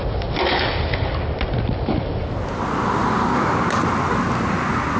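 Softball bat striking a ball off a batting tee: one loud, sharp crack about half a second in, followed by a couple of faint clicks. Near the end comes a lighter, sharp click of the bat meeting a pitched ball on a bunt, over a steady outdoor hiss.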